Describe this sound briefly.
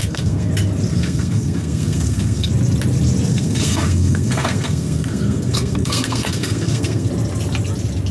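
Food-preparation handling sounds: a few scattered knocks and taps of a cleaver and a plastic bottle against a wooden chopping board.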